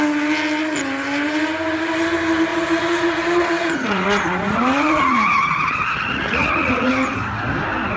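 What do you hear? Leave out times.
Nissan Skyline R34 drift car's engine revving up and down through a drift, with tyre screech and skidding.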